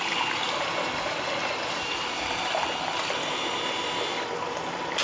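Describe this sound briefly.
A water tap running steadily, rinsing the blade head of an electric head shaver.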